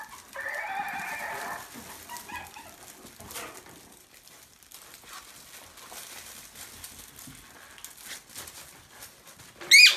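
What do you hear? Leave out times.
Maltese puppies yipping and squealing.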